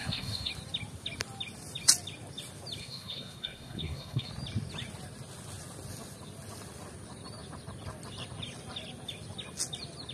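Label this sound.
bird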